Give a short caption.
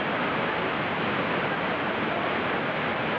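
Steady rushing of a mountain stream through a narrow rock gorge.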